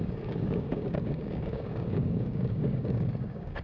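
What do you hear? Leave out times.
Longboard wheels rolling on pavement, a rough steady rumble of road noise with wind on the microphone, broken by sharp clicks as the wheels hit cracks and joints.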